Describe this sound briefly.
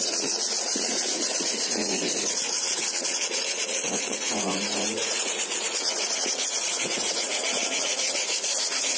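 Nestling birds in a cardboard box making a continuous, loud, raspy hissing chorus, with a few brief lower-pitched calls now and then.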